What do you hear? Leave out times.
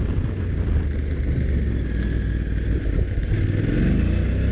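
Honda NC750X's parallel-twin engine running hard under way on a sand and gravel track, its pitch rising a few times as the throttle is opened, over heavy wind noise.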